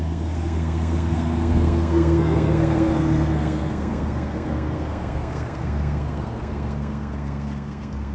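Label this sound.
vehicle engine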